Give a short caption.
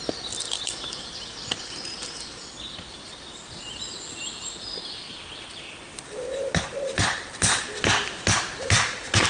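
Wooden baton knocking on the spine of a bushcraft knife, driving the blade down through a piece of wood to split it. The knocks are sharp and come in bursts.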